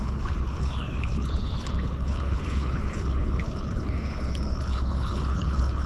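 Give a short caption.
Water sloshing and gurgling around a kayak's hull on a calm river, over a steady low rumble, with a few short bird chirps.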